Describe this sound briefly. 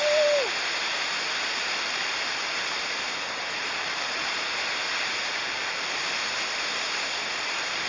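Steady, even rush of falling water from a waterfall.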